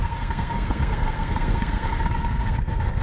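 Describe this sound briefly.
Jet boat running at speed on a river: a loud, steady engine and water-jet rumble with a constant high whine over it, and the rush of water past the hull.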